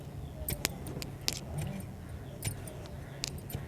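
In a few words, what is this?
gardening work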